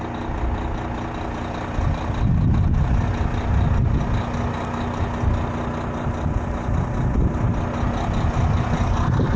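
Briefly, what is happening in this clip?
Renault T460 truck's heavy diesel engine idling steadily, with irregular low rumbles over it.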